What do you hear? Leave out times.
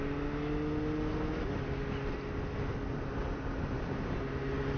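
Motorcycle engine under way, the Yamaha R7's parallel twin, its pitch climbing as it pulls and dropping at gear changes several times, over steady wind rush on the helmet microphone.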